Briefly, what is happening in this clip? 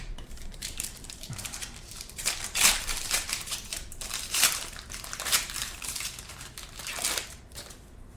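Foil trading-card pack wrappers crinkling and tearing, with short spells of rustling and small clicks as the cards are handled and flicked through.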